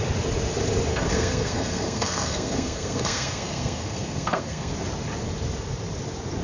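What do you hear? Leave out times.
Narrow-gauge steam tank locomotive 99 7239-9 moving slowly.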